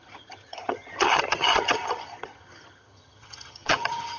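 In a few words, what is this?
airsoft gun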